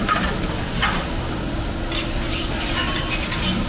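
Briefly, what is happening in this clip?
Meat sizzling on a steel teppanyaki griddle.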